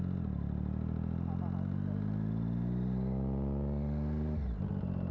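Triumph Daytona 675's inline-three engine accelerating under load, its pitch rising steadily for about four seconds, then dropping abruptly near the end.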